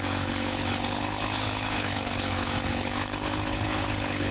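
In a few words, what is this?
brush cutter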